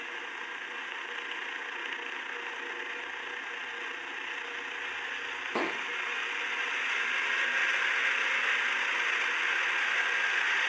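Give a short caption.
Single-drum road roller working over loose gravel.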